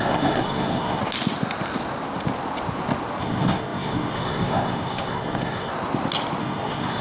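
Hoofbeats of a ridden gypsy cob moving at pace over a dirt arena surface: a steady run of soft thuds. A sharp click sounds about a second in, and a fainter one later.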